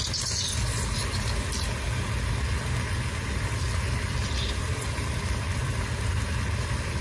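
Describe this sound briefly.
Lemon halves squeezed by hand, the juice dripping into a pan of fried tomato paste.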